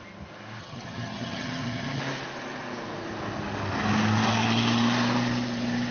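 Fiat Punto slalom race car's engine pulling hard as it comes up the road, loudest as it passes close about three and a half to four and a half seconds in, then fading as it drives away up the bend.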